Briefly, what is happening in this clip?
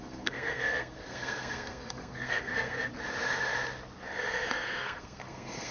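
Small knife sawing into a grapefruit's rind.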